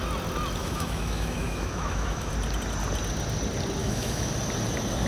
Buitenhof, Den Haag, Nederland - Het Buitenhof, The Hague
General atmosphere, traffic, seagulls and pedestrians on Het Buitenhof in The Hague. Recorded March 4th 2014. Recorded with a Zoom H2 with additional Sound Professionals SP-TFB-2 binaural microphones.